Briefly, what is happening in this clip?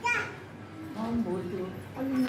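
Household voices.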